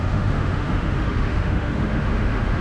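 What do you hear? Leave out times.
Steady outdoor background noise with a low rumble, no distinct events.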